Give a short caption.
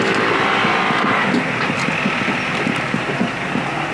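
Fishing-harbour ambience.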